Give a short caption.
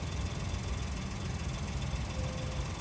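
Steady low rumble with a light hiss of outdoor background noise.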